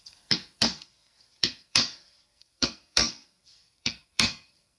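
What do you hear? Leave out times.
Hammer tapping push pins further into the wooden stretcher frame of a canvas, so the pins sit evenly as feet.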